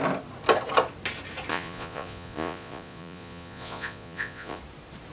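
Light clicks and taps from hands handling and opening the landing gear door of a large model plane's fuselage, the door not yet servo-driven, with a louder brief noise near the end.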